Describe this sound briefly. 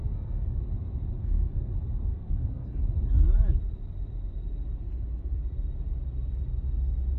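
Inside a moving car: steady low rumble of engine and tyres on wet road.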